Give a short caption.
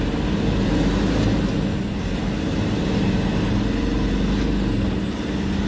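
Semi truck's diesel engine running at a steady speed while driving.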